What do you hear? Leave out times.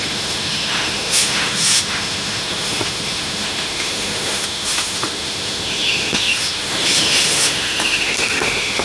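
Bush ambience: a steady high insect drone, with a falling, rattling call repeated several times and scattered sharp clicks and snaps.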